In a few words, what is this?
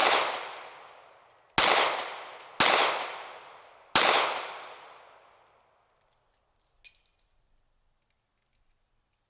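pistol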